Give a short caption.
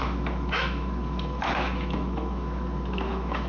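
A few short clinks and knocks as things are handled in a kitchen cabinet holding glass jars.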